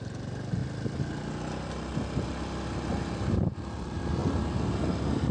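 Motorcycle engine running steadily while riding along a road, with a brief dip in the sound about three and a half seconds in.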